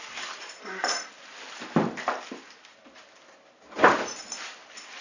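Handling noise as a plastic-wrapped small engine is lifted out of its cardboard box: plastic crinkling and rustling, with a couple of knocks. The loudest knock comes about four seconds in, as the engine is set down on a wooden workbench.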